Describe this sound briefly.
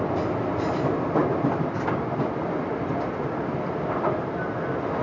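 Electric train running along the track, heard from inside the cab: a steady rumble of wheels on rail.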